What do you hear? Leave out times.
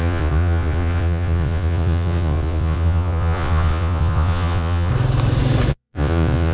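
Motorcycle engine running steadily at cruising speed as the bike rides along a road.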